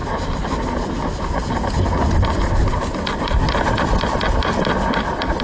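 Kitchen knife sawing through the chafed-through cover of a braided rope sheet on a wooden cutting board: a quick run of short rasping cutting strokes, about five a second, starting about one and a half seconds in, over a steady low rumble.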